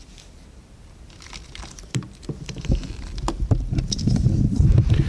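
Camera handling noise: a few scattered clicks, then rubbing, knocking and low rumbling that builds and grows loud through the second half as the camera is swung around.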